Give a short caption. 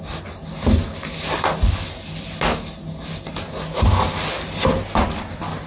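Socks and sneakers being pulled on: cloth rustling with scattered soft taps and thumps of feet and shoes against a hard floor.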